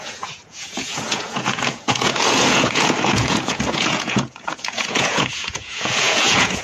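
Clear plastic outer sleeves of 12-inch vinyl records crinkling and rustling as the records are flipped through by hand, irregularly, with a few sharper clicks.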